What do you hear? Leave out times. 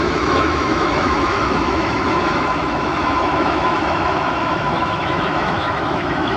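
Boeing 777-300ER's GE90 turbofan engines in reverse thrust as the airliner rolls out after landing: a loud, steady rushing roar with a thin whining tone running through it.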